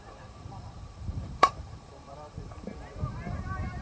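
Softball bat striking the ball about one and a half seconds in: one sharp crack with a brief ring. Players' voices call out near the end.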